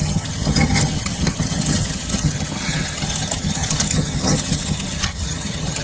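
Pork belly and chicken grilling over charcoal on a wire grill: fat sizzling with scattered sharp pops and crackles, over a steady low hum.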